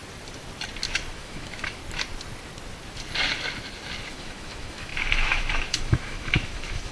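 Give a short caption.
Mountain bike rolling along a dry dirt forest trail: tyres crunching over dead leaves and twigs.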